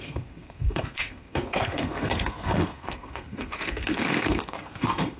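Irregular light clicks and knocks: a UK mains plug being pushed into a wall socket and its flex handled.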